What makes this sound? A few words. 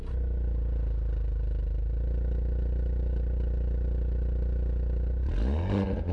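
car exhaust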